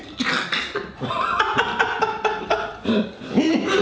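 Young men's voices making loud non-word sounds: coughing and laughing.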